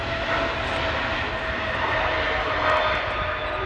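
Boeing 777-300 jet engines at takeoff thrust as the airliner accelerates down the runway: a steady roar with a whine that sinks slightly in pitch as the aircraft passes.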